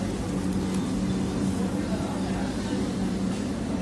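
A steady, low mechanical hum with a strong low drone, unchanging throughout.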